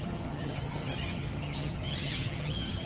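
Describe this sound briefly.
A flock of mynas calling: scattered harsh chattering calls and a few drawn-out whistled notes.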